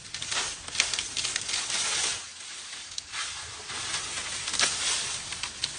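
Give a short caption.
Irregular rustling and crinkling with scattered sharp, light clicks.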